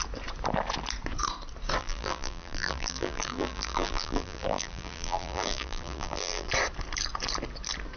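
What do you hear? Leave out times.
Close-miked eating: a person biting into and chewing skewered meat-filled balls coated in chili sauce, with many irregular short, sharp mouth clicks and wet chewing sounds.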